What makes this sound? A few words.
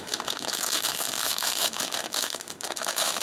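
foil wrapper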